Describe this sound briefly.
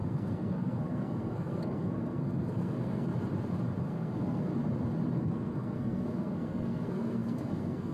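Steady road and engine noise inside a moving car's cabin.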